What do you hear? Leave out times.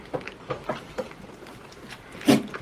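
Irregular knocks and thumps.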